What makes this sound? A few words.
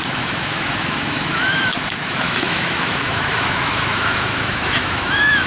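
forest ambience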